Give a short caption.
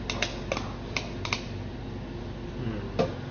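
Metal fork scraping and tapping inside a plastic food container, a string of irregular sharp clicks as leftover sauce is scraped out.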